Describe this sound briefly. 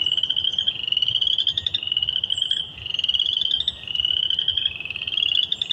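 A chorus of frogs calling.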